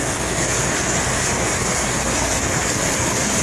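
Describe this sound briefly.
Torrential hurricane rain pouring steadily onto a paved parking lot.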